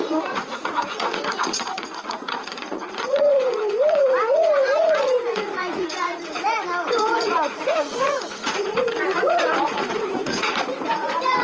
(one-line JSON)
{"title": "Pobalscoil Chorca Dhuibhne, Spa Rd, Dingle, Co. Kerry - Drawing to sound", "date": "2014-10-13 14:00:00", "description": "Collaborative drawing 2nd year students Pobalscoil Chorca Dhuibhne, Dingle, Co. Kerry\nDrawing to sound pencil on paper perspex disc", "latitude": "52.14", "longitude": "-10.27", "altitude": "21", "timezone": "Europe/Dublin"}